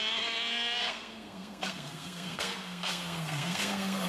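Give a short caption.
Peugeot 208 rally car's engine at full throttle on a tarmac stage. The note climbs through the gears with sharp breaks at each shift.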